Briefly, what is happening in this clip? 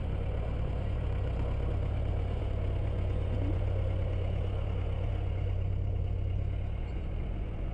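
Tractor diesel engine running steadily at low revs, with small rises and falls in level.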